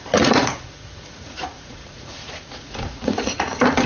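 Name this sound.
stained glass work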